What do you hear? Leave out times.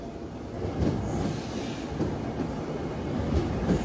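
Electric commuter train passing over the level crossing on the depot branch track.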